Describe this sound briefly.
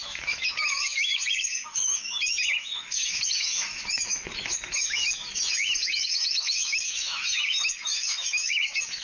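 A flock of small aviary parrots, lovebirds and budgerigars, chirping and chattering continuously in a dense, high-pitched chorus, with a few short, lower squawks scattered through it.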